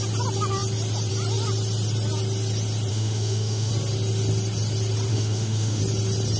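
TIG (argon) welding of a steel pipe joint with the arc running continuously: a steady low hum with an even hiss over it.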